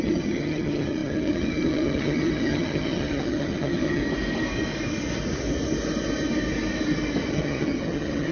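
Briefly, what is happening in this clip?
A long train of stainless-steel passenger cars rolling past at speed: a steady rumble of wheels on rail with a faint high wheel squeal.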